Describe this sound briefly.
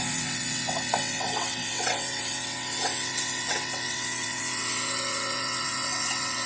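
Steady electrical hum and buzz from powered bench equipment.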